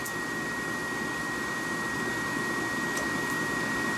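Snyder General GUA gas furnace's combustion blower running steadily, with a thin high whine on top, during a trial for ignition in which the gas valve is powered but the burner never lights. The technician puts the failed ignition down to a gas supply problem or a failed gas valve.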